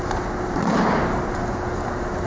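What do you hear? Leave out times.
Bodies of aikido practitioners hitting a wrestling mat as they are thrown and take breakfalls.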